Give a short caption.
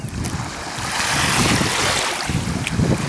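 Small waves washing over sand and around a floating oil containment boom, with wind rumbling on the microphone.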